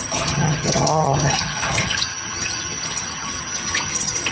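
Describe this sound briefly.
Water spraying from a kitchen sink's pull-down sprayer onto a wet dog, with splashing and dripping into the sink.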